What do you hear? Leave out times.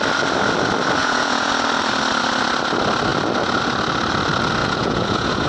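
KTM dirt bike engine running while riding over a rough dirt track, heard from a goggle-mounted camera, with rattling and wind noise.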